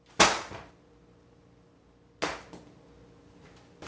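Two sharp thuds about two seconds apart, the first much louder, as a person drops down to sit on a carpeted floor, with a few faint taps after the second.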